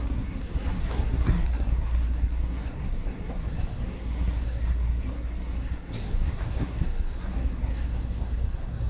Mudan, Shuangxi - Inside the train
Inside the train, Ordinary EMU, Sony PCM D50 + Soundman OKM II
瑞芳區 (Ruifang), 新北市 (New Taipei City), 中華民國, 29 June 2012, 17:46